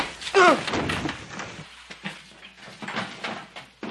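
A sudden thump, then a short falling scrape-like sound and shuffling movement noises.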